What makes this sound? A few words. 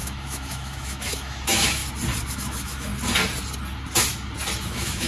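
rag wiping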